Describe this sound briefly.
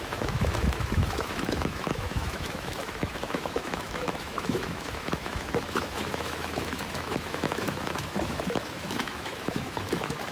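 Steady rainfall: a constant hiss of rain with many individual drops ticking close by, the level even throughout.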